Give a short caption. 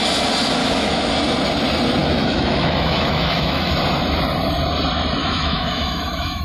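Jet engines of a Citilink Airbus A320 spooling up to takeoff thrust.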